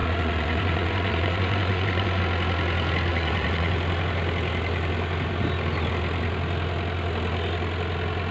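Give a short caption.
Powertrac Euro 55 tractor's diesel engine running steadily under load while driving a rotavator through a flooded paddy.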